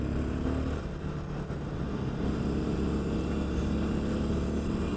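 Cruiser motorcycle engine running steadily as the bike rides along the road, its note rising near the end as it accelerates.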